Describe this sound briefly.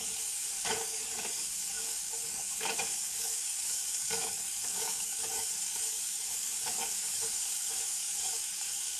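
Vegetable strips sizzling in a Kobach honeycomb-textured stainless fry pan, with a steady frying hiss and the spatula scraping and tapping against the pan as they are tossed.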